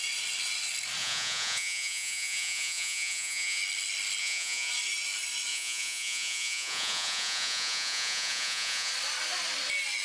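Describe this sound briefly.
Steady high whine and hiss of an angle grinder working a bronze propeller blade, mixed with the hiss of a gas cutting torch flame.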